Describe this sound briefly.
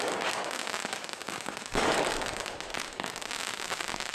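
Consumer firework cakes firing.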